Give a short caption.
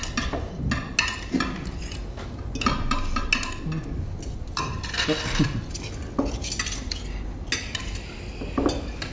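Cutlery clinking and scraping on china plates, with occasional glass clinks, as several people eat at a table: scattered irregular clicks throughout.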